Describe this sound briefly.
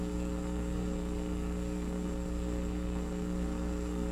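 Steady electrical mains hum, several steady tones at once over a faint hiss, unchanging throughout.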